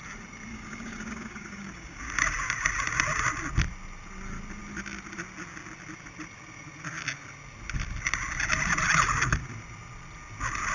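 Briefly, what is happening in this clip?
Muffled underwater water noise heard through a GoPro's waterproof housing on a baited fishing line. A low rumble runs throughout.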